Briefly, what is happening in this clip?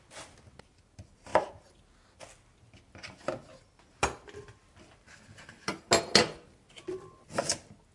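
Scattered light knocks and taps of kitchen handling on a wooden cutting board and countertop.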